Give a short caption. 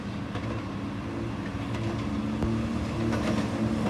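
Diesel multiple-unit train with Cummins engines approaching, its engine drone growing steadily louder.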